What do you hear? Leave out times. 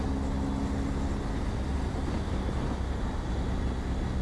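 BMW GS motorcycle riding at speed.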